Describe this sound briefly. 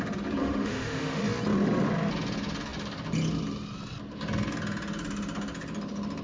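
Power drill working at the door hinge bolts.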